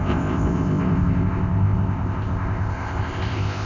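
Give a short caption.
Truck's diesel engine and tyre noise droning steadily inside the cab while cruising at highway speed.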